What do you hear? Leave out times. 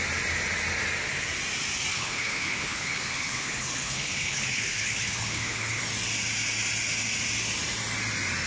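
Self-serve car wash pressure-washer wand spraying a steady high-pressure jet of water onto a car. The hiss changes in tone as the spray is swept across different panels, with a low steady hum underneath that shifts in pitch a few times.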